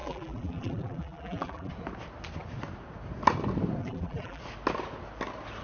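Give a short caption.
Tennis balls struck by rackets in a baseline rally.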